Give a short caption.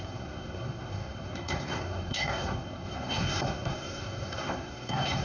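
Quail pieces and onion masala frying in oil in a metal pot, a low sizzle, with a metal ladle stirring and scraping and knocking against the pot several times.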